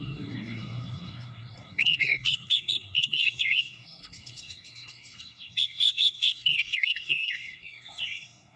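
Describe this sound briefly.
Oriental magpie-robin (kacer) singing.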